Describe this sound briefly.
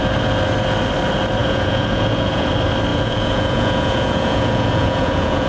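A helicopter's turbine engine and rotor running steadily on the ground, heard from inside the cabin.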